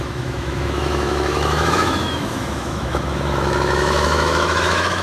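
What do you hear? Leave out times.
Diesel semi-truck engines pulling away and running up through the gears, their pitch climbing and dropping back at each shift, over passing road traffic. Several trucks go by in turn.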